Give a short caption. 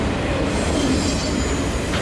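Freight train of autorack cars rolling past a grade crossing: a loud, steady rumble of steel wheels on rail, with short high-pitched wheel squeals now and then.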